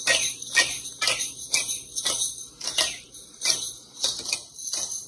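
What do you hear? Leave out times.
Hand pepper mill being twisted, grinding whole peppercorns.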